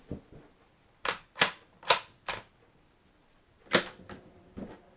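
Bolt action of a brand-new Ruger American .22 LR rifle being worked by hand, opened and closed. Four sharp metallic clicks come in quick succession about a second in, then a single click near the end.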